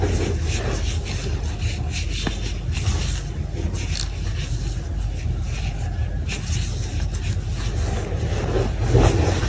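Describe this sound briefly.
Metal crochet hook working yarn through stitches along the edge of a crocheted piece: soft, irregular scratching and rubbing of hook and yarn over a low steady hum.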